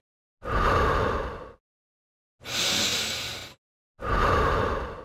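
Breathing in and out, paced to kneeling push-ups: a run of separate breaths about a second long each, with silence between them. A hissier breath alternates with a fuller, lower one, three full breaths in all after the tail of a fourth.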